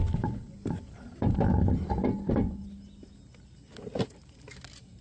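Alloy road wheel being lifted onto the rear hub studs and seated against the hub, making a series of knocks and clunks. The loudest cluster comes between about one and a half and three seconds in, with one more knock near the end.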